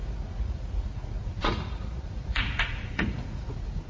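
Snooker cue and balls clicking: one sharp click, then about a second later three more in quick succession.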